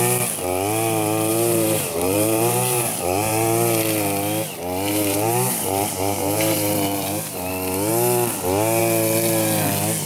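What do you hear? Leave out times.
Blade Alpin 520 two-stroke petrol brush cutter with 2.7 mm nylon trimmer line cutting grass.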